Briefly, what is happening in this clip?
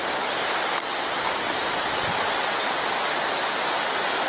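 Outdoor ambience: small birds chirping over a faint hiss.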